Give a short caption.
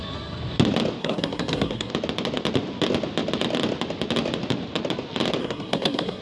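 Fireworks crackling.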